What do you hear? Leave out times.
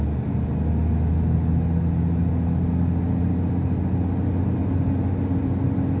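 Truck's diesel engine running under way, heard from the cab with road rumble.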